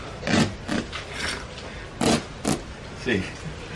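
Old fabric pillow being handled and pulled apart by hand: a handful of short cloth rustles and scuffs.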